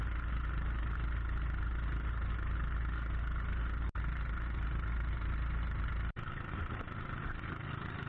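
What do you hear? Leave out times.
Outrigger boat's engine running steadily at cruising speed, heard from on board.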